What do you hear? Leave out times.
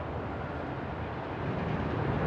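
Jet airliner engines running at climb power as twin-engine airliners depart, a steady rumbling roar.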